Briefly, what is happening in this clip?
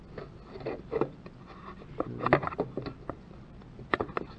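Scattered light knocks, taps and scrapes at an irregular pace, some sharper than others: handling noise from a camera being moved and repositioned.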